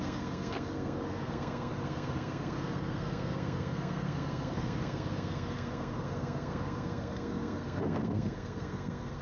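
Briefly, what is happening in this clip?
Steady engine hum and road noise of a moving vehicle heard from inside the cabin, with a couple of faint clicks.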